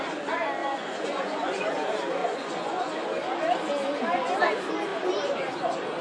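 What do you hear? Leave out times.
Indistinct chatter of several people talking at once, voices overlapping at a steady level with no single clear speaker.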